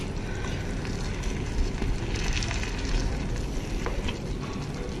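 Turkey pieces sizzling faintly as they brown in a clay tajine over charcoal, stirred with a wooden spoon, with a few light clicks.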